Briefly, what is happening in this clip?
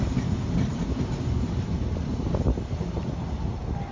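THN/NKF diesel railcar running along the track with a steady low rumble.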